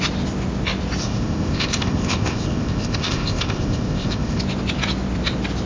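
Carving knife whittling the end of a wooden dowel to a point: a scatter of short, faint cuts and scrapes at an irregular pace as small chips come off.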